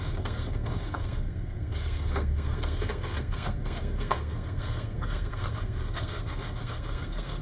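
Fingertips rubbing dried excess rubber cement off the surface of a rolled paper shroud: soft, scratchy strokes over the paper, repeating irregularly a few times a second.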